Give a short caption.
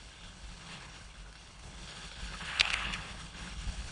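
Gusty wind and rain as Hurricane Irma approaches: a steady hiss.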